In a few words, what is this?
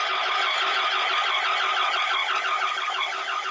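engine cranking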